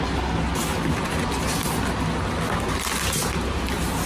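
A few light clicks and rustles of objects being handled, over a steady low hum.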